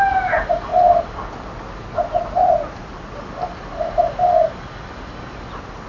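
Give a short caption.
Spotted dove cooing as a caged decoy to lure wild doves.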